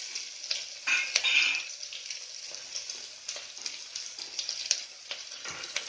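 Sliced onions sizzling and crackling in hot oil in an aluminium pressure cooker while a wooden spatula stirs them, louder for a moment about a second in. Near the end chopped garlic is tipped in, with a few sharper crackles.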